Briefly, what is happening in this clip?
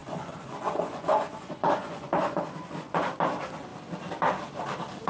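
Chalk writing on a blackboard: irregular taps and short scratching strokes as words are written out.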